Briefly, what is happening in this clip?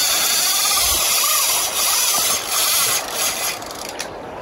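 Fly reel's drag ratcheting as a hooked salmon pulls line off.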